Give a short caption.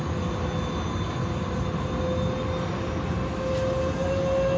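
Automatic car wash machinery running.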